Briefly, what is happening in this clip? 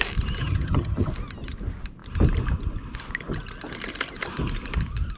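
Fishing reel clicking and grinding as line is worked on a hooked mahi-mahi, many quick clicks over a low rumble.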